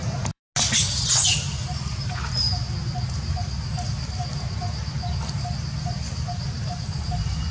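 A long-tailed macaque gives a brief high-pitched squeal about a second in, over a steady low background rumble. A faint high insect-like buzz and faint regular chirps, about two or three a second, run underneath.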